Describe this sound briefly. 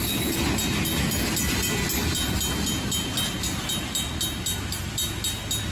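Freight train tank cars rolling past over a grade crossing.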